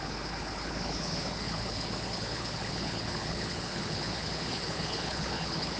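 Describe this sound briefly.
Cabin noise of a moving vehicle.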